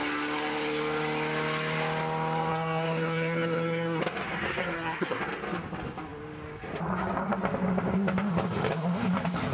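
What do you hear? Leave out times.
Rally cars driven flat out on a tarmac stage: engines revving hard and climbing in pitch through the gears, dropping at each shift, with frequent sharp cracks and some tire squeal.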